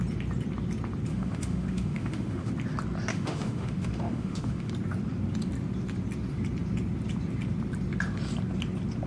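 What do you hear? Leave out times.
Shih Tzu chewing and licking as it eats sardines and rice from a plate: many small wet clicks and smacks over a steady low hum.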